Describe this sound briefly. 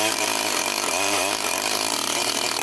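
Handheld petrol post-hole auger boring into dry soil, its small engine running under load with the pitch rising and falling as it digs.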